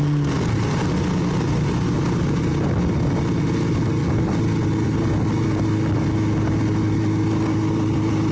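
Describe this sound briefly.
Motorcycle engine under way.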